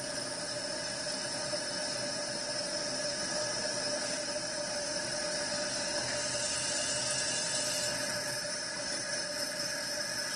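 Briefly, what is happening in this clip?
Coleman 426 white-gas stove burner running with a steady pressurized hiss while its generator preheats.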